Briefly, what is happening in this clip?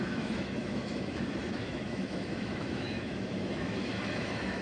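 Intermodal freight cars rolling past close by: a steady rumble of steel wheels on rail with repeated clickety-clack as the trailer-laden flatcars' wheels pass over rail joints.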